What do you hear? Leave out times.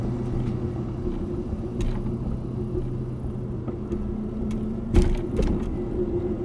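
Cargo bike rolling along pavement, heard from inside its front box.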